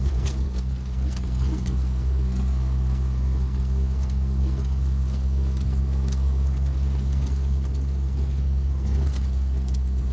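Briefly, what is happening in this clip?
A Jeep Wrangler YJ's 2.5-litre four-cylinder engine running steadily under way, heard from inside the cabin as a low drone. Over the rough sandy track, frequent rattles and knocks come from the body and loose fittings.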